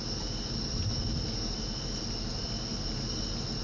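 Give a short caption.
Insects singing steadily in two high-pitched trills, the lower one pulsing on and off, over a low outdoor rumble.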